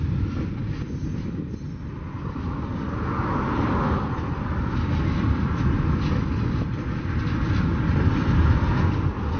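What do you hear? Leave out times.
A long train of covered hopper wagons rolling slowly past, a steady rumble of wheels on rail with scattered knocks from the wheels crossing rail joints.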